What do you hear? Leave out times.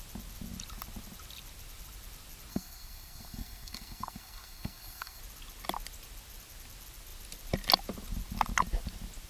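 Kayak paddling close to the water: water lapping and sloshing against the hull, with paddle drips, small plops and the odd knock of the paddle.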